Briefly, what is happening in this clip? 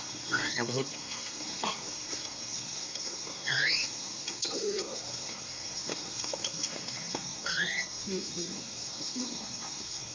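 Steady high-pitched insect chorus, with a few short rising squeaky calls and scattered clicks.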